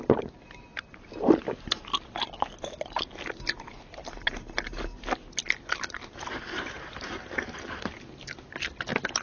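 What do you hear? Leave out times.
Close-miked eating sounds of bubble tea: the milk tea is sucked through a wide straw and the chewy tapioca pearls are chewed, heard as short wet slurps and squishy chewing at irregular intervals.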